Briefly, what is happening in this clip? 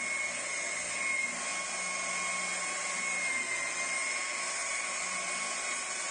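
Electric rotary polisher with a foam pad running against a car's painted door panel: a steady high whine whose pitch wavers slightly now and then.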